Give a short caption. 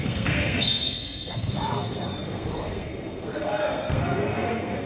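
Basketball being dribbled on a hardwood gym floor during a game, with indistinct players' and spectators' voices echoing in a large hall and a few short high-pitched squeaks.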